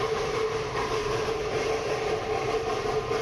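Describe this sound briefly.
Narrow-gauge steam train running, heard from a passenger carriage, with the steady clatter of its wheels on the rails.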